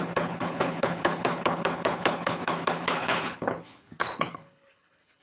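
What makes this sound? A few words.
hammer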